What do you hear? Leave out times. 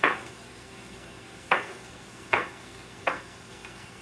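Bacon being cut up and fried in a frying pan on a gas stove.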